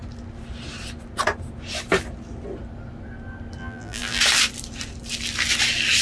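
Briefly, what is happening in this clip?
Product packaging being torn open and handled, faintly.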